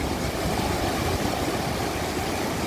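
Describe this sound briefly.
Shallow river water rushing over rocks in whitewater rapids: a steady, unbroken rush.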